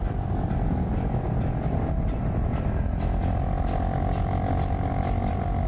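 Motorcycles riding at road speed, with steady low wind rumble on the bike-mounted microphone over the engines' hum. A whining engine tone rises a little and grows stronger about halfway through.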